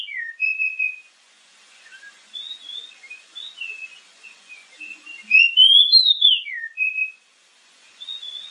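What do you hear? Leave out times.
Oriental magpie-robin singing.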